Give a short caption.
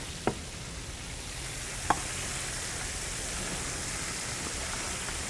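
Catfish fillets deep-frying in hot oil in a steel fryer bowl: a steady sizzle, the fish nearly done and floating. A few sharp taps of the metal wire strainer and ladle knock against the pot.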